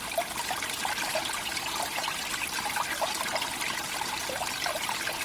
Owl Creek, Queeny Park, Town and Country, Missouri, USA - Owl Creek Cascade
Recording from cascade in Owl Creek in Queeny Park
Missouri, United States, 16 August 2022